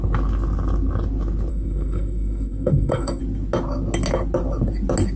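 Dishes and cutlery clinking and clattering, a run of short sharp clicks and clinks from about two and a half seconds in, over a steady low hum.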